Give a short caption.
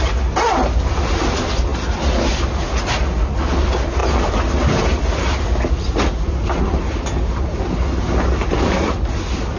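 A nylon puffer jacket being unzipped and pulled off, its shell rustling, along with clothes and a bag being handled at a metal locker; a few louder rustles stand out among the rest.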